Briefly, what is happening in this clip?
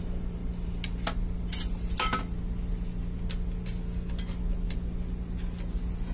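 Hands working on amplifier wiring at a workbench: scattered small clicks, taps and short scrapes of wires and tools.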